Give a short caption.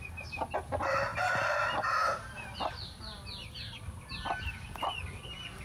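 Cuban-breed roosters crowing.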